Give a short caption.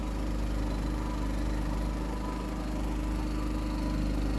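Small river boat's motor running at a steady speed while under way: an even engine hum that holds the same pitch with no revving.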